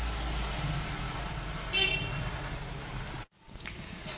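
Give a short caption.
Onion vada batter frying in hot oil in a cast-iron kadai.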